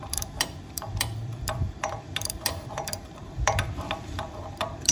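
Ratchet wrench clicking in short, uneven runs as its handle is swung back and forth, turning a nut welded onto a broken exhaust stud bolt in a Honda Ape 50's cylinder head to back the stud out.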